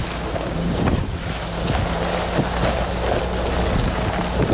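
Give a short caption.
Wind buffeting a microphone held out of a moving vehicle's window, over the steady hum of its engine and the rumble of tyres on a dirt track.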